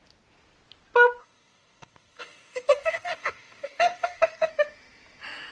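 Senegal parrot calling: a short single call about half a second in, then a quick run of short chattering notes from about halfway through.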